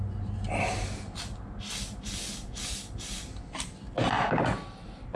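Aerosol can of penetrating oil sprayed in about five short hisses onto a seized, torch-heated stainless motor-mount bolt, cooling and soaking it between heat cycles. Two sharp knocks follow near the end.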